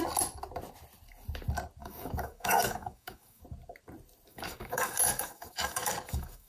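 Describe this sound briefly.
A brass padlock being clamped into a small bench vise: short bursts of metal scraping and clicking as the lock is set between the jaws and the vise knob is turned.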